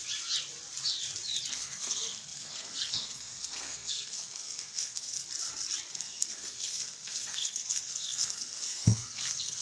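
Rustling of an artificial pine-sprig Christmas decoration being handled and fitted around a glass goblet. A single dull thump about nine seconds in, as the goblet is set down on the table.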